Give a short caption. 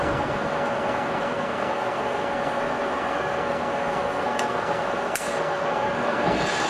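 Warner & Swasey 1A turret lathe running, a steady mechanical hum with a whine from its motor and gearbox while the spindle is stopped, with a few sharp clicks.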